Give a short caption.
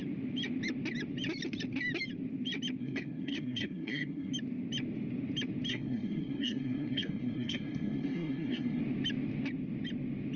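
A pair of peregrine falcons calling to each other during a courtship bonding display at the nest scrape.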